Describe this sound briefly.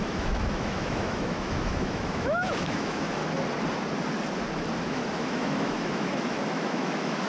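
Whitewater rapids rushing around an inflatable raft, a steady loud wash of water.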